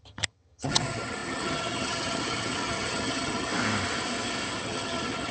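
VXT-120 boiler water feeder's solenoid valve opening after a few small clicks, then a steady rush of water feeding into the steam boiler. The feeder is thought to be letting in more water than it should, and a dislodged flow restrictor in its valve is suspected.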